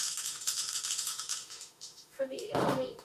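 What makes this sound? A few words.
dice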